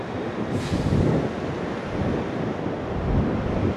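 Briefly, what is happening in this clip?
Wind buffeting the microphone in irregular gusts, over a steady outdoor rumble of distant traffic.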